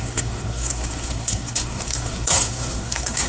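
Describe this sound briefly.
Kittens playing: scattered light taps, scrabbling and crinkling.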